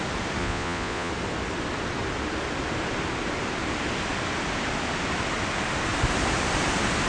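Strong storm wind rushing through tall trees, with heavy rain: a steady hiss that swells near the end.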